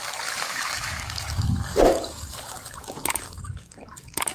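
Water trickling, dripping and sloshing as a hand net holding giant gourami fry is lifted out of a fish pond. There is one loud knock about two seconds in and a few sharp clicks near the end.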